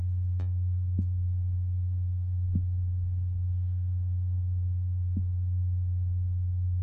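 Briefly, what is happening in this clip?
A steady low hum, with about a dozen faint, soft clicks scattered through it: mouse clicks while lines are drawn in a PDF editor.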